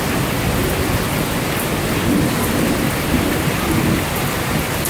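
Heavy rain pouring steadily on a street, with a low rumble of thunder swelling and fading in the middle.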